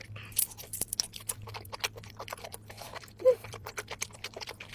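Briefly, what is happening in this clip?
Close-miked eating of spicy seafood boil: crab shell cracking and crunching, and chewing of sauce-coated crab and octopus. Many sharp crunches in quick succession.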